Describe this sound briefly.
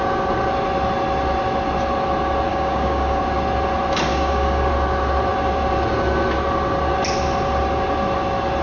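Warner & Swasey #5 ram-type turret lathe running under power, a steady gear whine of several fixed tones.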